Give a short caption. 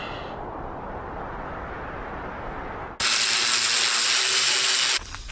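Steady wind-like noise.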